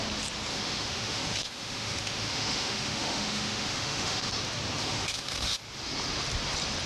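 A knife cutting the head off a brown trout, its blade giving a few small sharp clicks and cracks as it works through the neck and backbone, the loudest cluster near the end. A steady hiss runs underneath.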